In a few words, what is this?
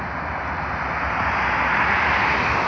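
train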